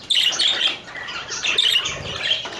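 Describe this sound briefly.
Budgerigars chattering and warbling.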